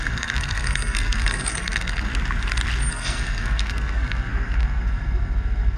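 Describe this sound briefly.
Car wash water spray hissing and spattering on the car and the camera housing, over a steady low rumble of the wash machinery.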